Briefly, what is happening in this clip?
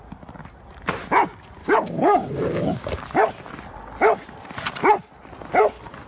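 Bernese mountain dog barking in play: about twenty short, loud barks, some single and some in quick runs of two to four.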